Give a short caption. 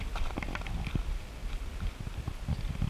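Footsteps crunching through deep fresh snow: irregular crunches and clicks over a low steady rumble.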